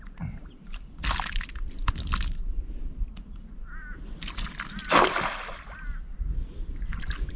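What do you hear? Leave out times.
Shallow river water sloshing and splashing as a mud-crab pot is worked and thrown at the water's edge.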